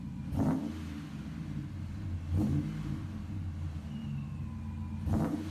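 Ram 1500's Hemi V8, fitted with JBA shorty headers on the stock Y-pipe, idling and blipped three times in short revs, heard at the tailpipe.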